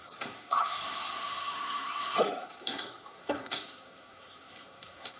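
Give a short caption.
Tire changer machine at work.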